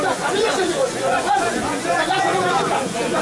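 Several people's voices talking and calling at a distance, overlapping, with one louder shout near the end.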